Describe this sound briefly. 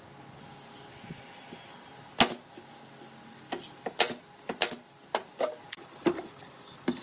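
Sharp clicks and knocks of wooden boards being handled and fastened on a workbench.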